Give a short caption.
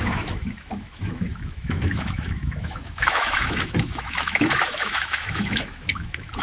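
Water slapping against a small fishing boat's hull under a low rumble.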